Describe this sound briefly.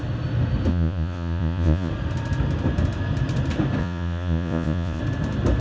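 Vityaz-M (71-931M) low-floor tram running, heard from the driver's cab. There is a steady rumble of wheels on rail with frequent sharp clicks.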